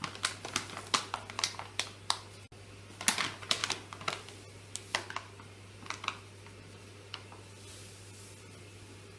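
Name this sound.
dishes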